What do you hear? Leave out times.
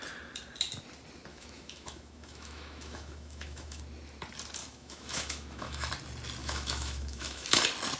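Plastic shrink wrap on a Blu-ray case being slit with a utility knife and peeled off, faint crinkling and tearing with scattered crackles.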